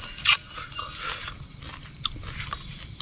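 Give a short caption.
Steady high chirring of an insect chorus, with a few scattered sharp clicks and knocks.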